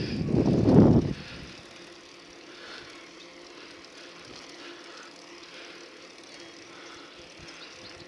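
Wind buffeting the microphone as a low rumble that dies away about a second in, leaving a quiet steady hiss with a faint hum. The rumble comes back just before the end.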